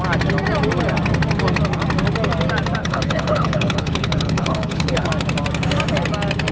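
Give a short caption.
A boat's engine running steadily with a constant low hum, with faint voices of people talking over it.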